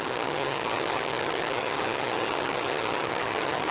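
Water discharging through the open spillway gates of the Afobaka Dam and crashing into the river below: a steady, even rush. The reservoir is being relieved of surplus water because it stands too high.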